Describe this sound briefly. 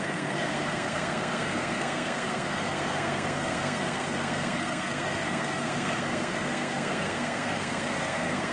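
Seven-brush roll-over car washing machine running: a steady, loud mechanical roar with a constant high whine on top.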